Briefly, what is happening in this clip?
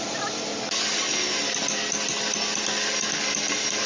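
Several hammer blows knocking the hardwood table frame together.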